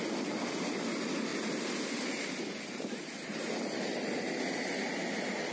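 Surf of a rough sea breaking and foam washing up over the sand: a steady rushing hiss that eases slightly about halfway through.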